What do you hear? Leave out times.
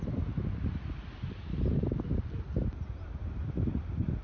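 Wind buffeting the microphone in gusts.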